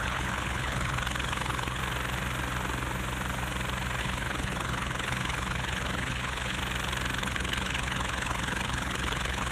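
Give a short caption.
Bell 430 twin-turbine helicopter running on the pad with a rapid, rhythmic main-rotor beat over a high turbine whine.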